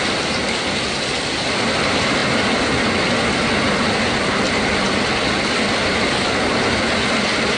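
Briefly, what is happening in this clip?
Heavy rain pouring and strong wind gusting through trees in a storm, a loud, steady rush of noise.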